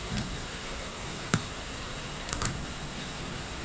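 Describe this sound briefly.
A few faint, scattered computer keyboard key clicks against near silence.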